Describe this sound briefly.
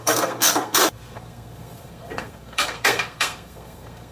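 Hands fitting MDF spoil-board strips and bolts onto an aluminum T-slot CNC bed: a run of irregular clicks, knocks and light metallic clinks from boards, screws and a hex key against the extrusion, with some scraping between them.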